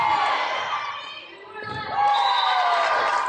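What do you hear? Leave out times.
A volleyball rally.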